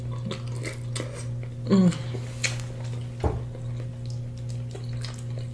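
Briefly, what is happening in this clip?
Close-up eating sounds as braised oxtail is eaten by hand: scattered wet mouth clicks and smacks, fingers working meat off the bone and a light knock on the plate.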